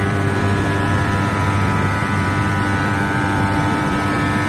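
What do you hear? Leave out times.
Bosmak CNC glass-working machine running its grinding wheel on a large glass sheet: a steady, many-toned whine over a low hum.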